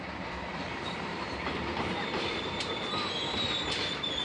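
Passenger train passing close by: the CC 201 diesel-electric locomotive goes by, then the coaches roll past with the wheels clicking over the rail joints. A high wheel squeal sets in about halfway through.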